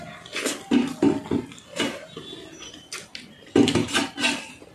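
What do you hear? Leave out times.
Fingers mixing and scraping rice against a brass plate, with irregular small clicks of skin and food on metal, and chewing and lip-smacking while eating by hand.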